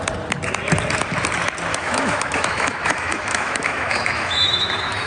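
Hand clapping close by, sharp claps at about four a second, over a wash of spectators' applause that swells in the first second and fades out near the end.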